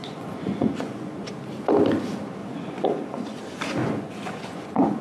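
Soft knocks and thuds in a quiet room, about one a second, with the loudest about one and a half seconds in and again near the end.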